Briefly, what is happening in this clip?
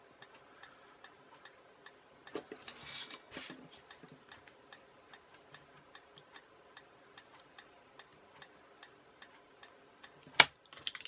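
Steady soft ticking throughout, over scattered workbench handling noises as a steel ruler and foam plate are moved about on a cutting mat.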